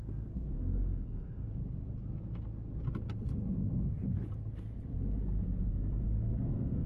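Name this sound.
car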